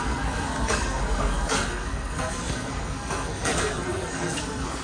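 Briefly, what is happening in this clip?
Handling knocks of a drink can and tableware on a table, a few short knocks spread out over a steady low hum.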